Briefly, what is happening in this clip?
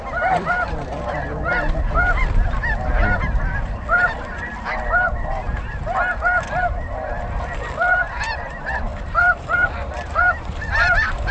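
Snow geese calling: a dense chorus of many overlapping honks, one after another without a pause.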